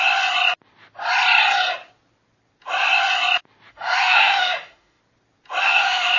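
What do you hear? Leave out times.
Giant anteater calls.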